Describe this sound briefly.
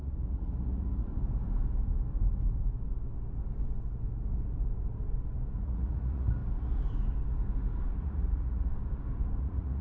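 Steady low rumble of a car driving along a road: engine and tyre noise.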